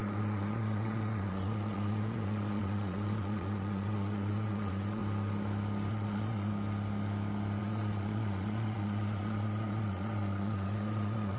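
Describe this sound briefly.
Twin Cummins NTA-855 inline-six diesel engines of a GE 80-ton center-cab switcher locomotive screaming at steady high revs under heavy load, pulling the locomotive up a grade.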